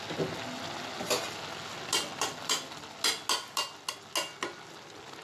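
Slotted spatula stirring a pan of boiled-down vegetables and spices, scraping and knocking against the pan about ten times in quick succession, over a soft simmering hiss.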